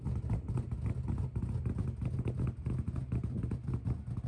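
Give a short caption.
Big-block Ford V8 in a Ford Ranger trophy truck idling, a loud, pulsing exhaust note heard first from inside the cab.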